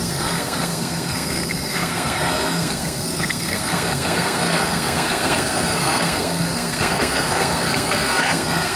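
Gas torch flame hissing steadily while it heats an aluminum joint for brazing with aluminum rod, with a few short crackles in the second half.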